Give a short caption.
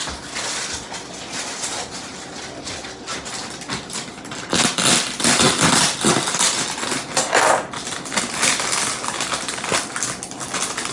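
Plastic bag of dry cake mix crinkling and rustling as it is handled and emptied into a glass mixing bowl.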